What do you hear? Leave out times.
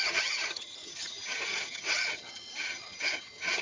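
RC rock crawler's 55-turn electric motor and gear drivetrain whining under load as it climbs.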